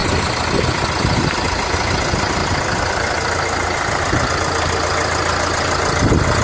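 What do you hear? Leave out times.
Mercedes-Benz Sprinter van's engine idling steadily, with a few short thumps and knocks.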